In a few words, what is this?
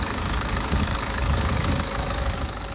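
car engine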